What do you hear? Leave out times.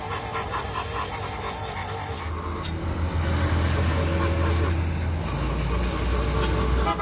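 Road traffic going by, with a vehicle horn tooting. The engine rumble swells several times as vehicles pass.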